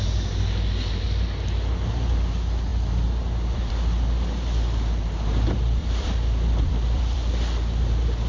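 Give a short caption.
Speedboat under way: its engine running with a steady low hum, mixed with water rushing past the hull and wind buffeting the microphone.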